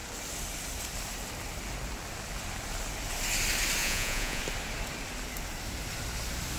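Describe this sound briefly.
Rainy city-street ambience: a steady hiss of rain and wet traffic.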